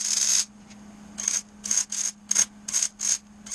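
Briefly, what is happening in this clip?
Wire-feed welder tacking a steel unistrut frame.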